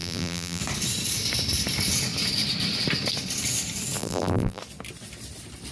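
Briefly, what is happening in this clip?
A shopping cart being pushed along a store floor, its wheels and frame rattling with many small clicks.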